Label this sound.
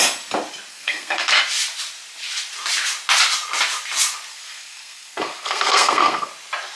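sanding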